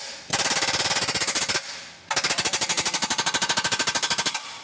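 Impact wrench hammering as it runs bolts down on a newly fitted steering rack: rapid, even rattling blows in two bursts, the second about two seconds long, with another burst starting right at the end.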